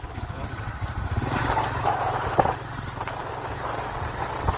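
Steady low rumble of a moving vehicle's engine, with a sharp knock about halfway through and another near the end.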